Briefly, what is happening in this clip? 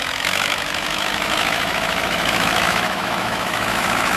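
Belarus MTZ-50 tractor's four-cylinder diesel engine running under load as it pulls a plough.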